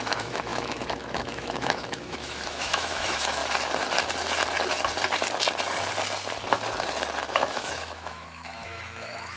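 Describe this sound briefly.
Strawberry jam boiling in a saucepan as it cooks down and thickens.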